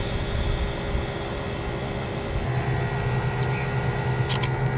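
ViAir 400P 12-volt portable air compressor running and pushing air through a dial-gauge inflator chuck into a trailer tire, a steady hum and hiss mixed with the pickup truck's engine idling. Two short clicks come near the end.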